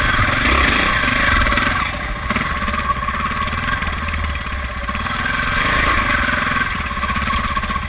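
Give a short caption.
Dirt bike engine running and revving up and down as it is ridden over rocky singletrack.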